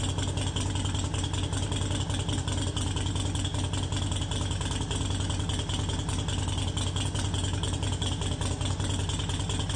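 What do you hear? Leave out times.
A 2018 Harley-Davidson Sportster Iron 883's air-cooled 883 cc V-twin idling steadily through a Cobra Speedster Short dual exhaust, with an even, rapid run of exhaust pulses and a steady low hum. The ECU is tuned with a Vance & Hines Fuelpak FP3 to a lowered idle of 800 rpm.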